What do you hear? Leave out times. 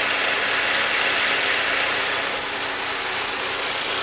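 2008 Saab 9-3 2.0T turbocharged four-cylinder engine idling steadily. No misfire can be felt, even though the scan tool keeps logging misfires on cylinders 3 and 4.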